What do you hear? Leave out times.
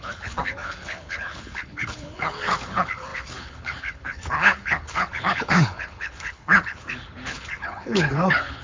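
Domestic ducks quacking and chickens calling.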